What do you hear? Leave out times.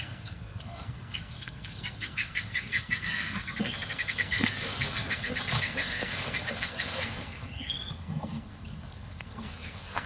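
A dog with its nose pushed into a burrow in grass, sniffing and scrabbling at it in three long bouts of rapid, scratchy rustling.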